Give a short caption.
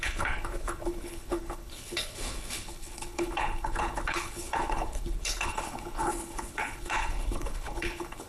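Rubber oil pipe being worked by hand onto the metal spigot of a Norton Commando's oil filter assembly: irregular small clicks, taps and rubbing as the hose is pushed and twisted into place, over a faint steady hum.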